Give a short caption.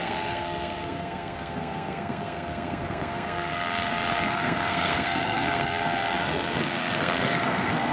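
Paramotor's two-stroke engine and propeller running at high power as it climbs out just after takeoff, a steady loud buzzing note.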